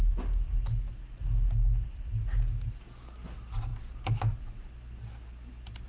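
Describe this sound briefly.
Typing and clicking on a computer keyboard.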